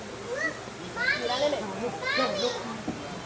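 Onlookers' voices with children calling out: two loud, high-pitched child shouts about a second and a half and two seconds in, over a low murmur of talk.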